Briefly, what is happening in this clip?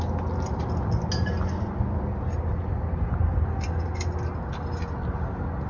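Small clicks, clinks and light scrapes of camping gear being handled, including the control knobs of a camp stove, over a steady low rumble.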